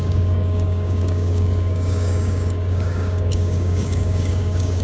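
Steady low drone of a large engine, unchanging throughout, with a few faint steady tones above it.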